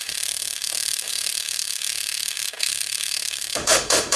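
Balloon whisk beating heavy cream by hand in a stainless steel bowl: a fast, steady scratchy swish of the wires through the thickening cream, then, near the end, sharp clacks of the whisk against the bowl, about four a second.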